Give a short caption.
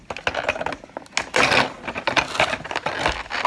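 Scissors snipping and plastic toy packaging crinkling as parts are cut free.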